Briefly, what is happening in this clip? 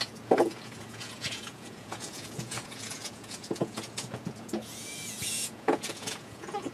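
Scattered knocks and clatter of flat-pack chipboard furniture being assembled, with panels and tools being handled.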